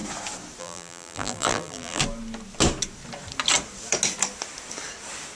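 Half a dozen sharp clicks and knocks at uneven intervals, the loudest about three seconds in: a door being handled and a light switch flicked on.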